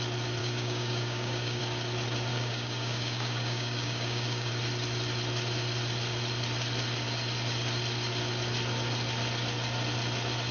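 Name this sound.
lathe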